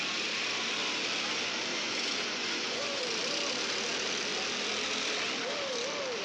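Many riding lawn mower engines running at once in a loud, steady din, with a wavering shout from the crowd twice.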